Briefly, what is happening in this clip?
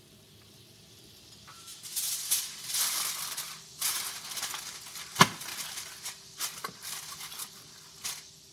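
Steaks sizzling in butter and pan sauce in a cast iron skillet.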